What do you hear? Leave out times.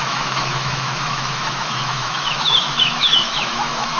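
Birds calling in the bush.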